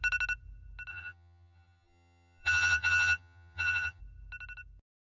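Smartphone alarm ringing with a trilling telephone-bell tone: two rounds of quick trills, each round starting loud and fading, with a low buzz underneath. It stops a little before the end.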